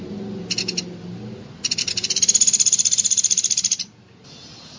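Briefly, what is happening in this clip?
Sunda pygmy woodpecker (pelatuk beras) calling in rapid, high, buzzy trills.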